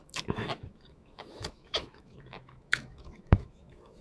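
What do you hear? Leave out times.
Close-miked chewing of braised pork adobo and rice.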